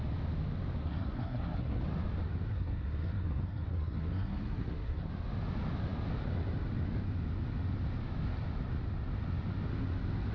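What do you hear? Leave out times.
Motor launch under way across open water: a steady low engine rumble mixed with wind buffeting the microphone and the rush of water along the hull.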